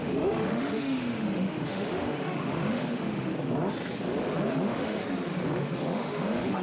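Several racing motorcycle engines being revved, their pitch rising and falling over and over in quick blips that overlap.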